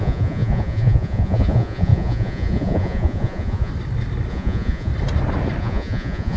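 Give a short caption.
Steady low rumble of an idling motorcycle engine, mixed with wind buffeting the microphone.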